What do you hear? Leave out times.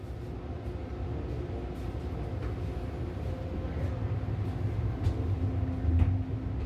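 Inside an MTR M-Train car.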